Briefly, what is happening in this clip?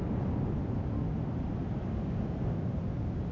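Wind buffeting the microphone.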